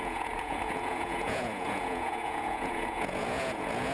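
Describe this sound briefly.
Yamaha YFZ450R quad's single-cylinder four-stroke engine heard up close from the machine itself, revving up and falling off again and again as it accelerates, shifts and slows through the corners of a dirt track.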